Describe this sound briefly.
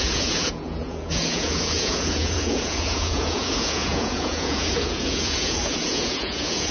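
Gravity-feed compressed-air spray gun hissing steadily as it sprays paint.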